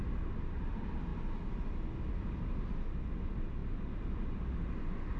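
Car being driven, heard from inside the cabin: a steady low rumble of engine and tyres on the road.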